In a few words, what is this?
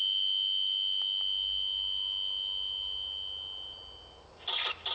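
whistle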